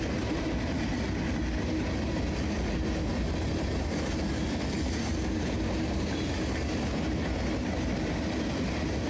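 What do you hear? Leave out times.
Freight cars of a CSX mixed manifest train rolling steadily past at close range, a continuous noise of steel wheels on rail.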